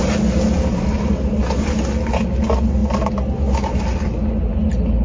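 Steady low hum of a car at idle, heard from inside the cabin, with a few faint taps and clicks.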